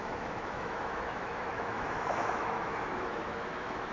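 Steady background hum and hiss with a faint constant tone, swelling slightly about halfway through.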